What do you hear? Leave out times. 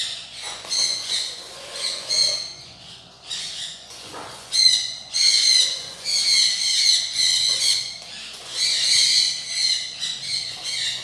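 Stick (arc) welding on a steel frame.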